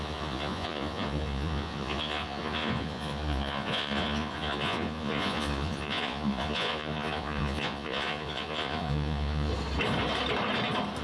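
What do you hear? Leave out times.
Hitachi hydraulic excavator's diesel engine running under load as it digs earth and loads dump trucks, with frequent clanks and knocks from the bucket and the soil.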